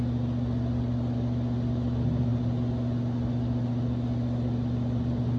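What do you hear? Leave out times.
Electric fan running steadily: a constant low hum over an even rush of air.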